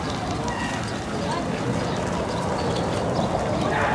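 Outdoor ambience: a steady rumble of background noise with faint distant voices and scattered light clicks.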